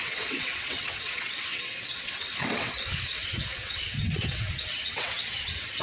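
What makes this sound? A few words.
animal chirping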